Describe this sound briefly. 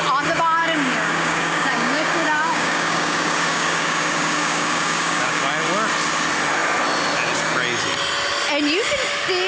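Hoover Power Path Pro Advanced upright carpet cleaner running on carpet, a steady motor whir with a low hum.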